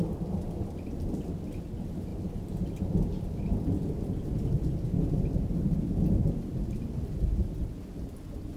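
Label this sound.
thunder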